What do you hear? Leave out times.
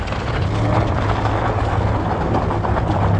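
Electric bike riding on a snowy street on its rear motor only: a steady rush of tyres and wind.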